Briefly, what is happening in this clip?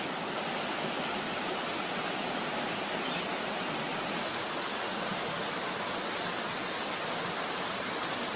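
Steady rush of a stream running over rocks, an even hiss of water that never lets up.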